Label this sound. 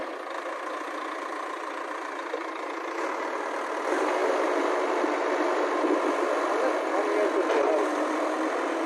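backhoe loader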